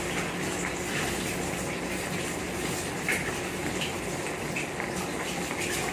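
Cornstarch-thickened sauce of a squid and celery stir fry simmering in a wok over a gas flame: a steady hiss with a few small pops, over a low steady hum.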